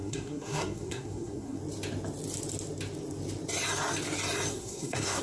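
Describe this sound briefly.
Butter sizzling as it melts in a non-stick pan, with a wooden spatula scraping and knocking against the pan at irregular moments.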